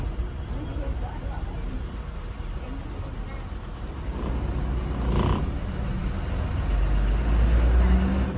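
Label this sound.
bus engine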